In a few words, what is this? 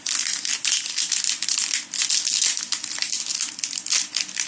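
foil wrapper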